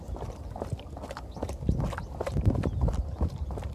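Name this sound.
footsteps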